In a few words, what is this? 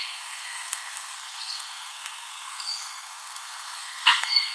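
bird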